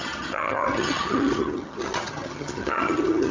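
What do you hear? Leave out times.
Doberman puppies and adult Dobermans grumbling and play-growling as they wrestle, a near-continuous low rumbling chatter. There are a few higher whines and scuffling clicks.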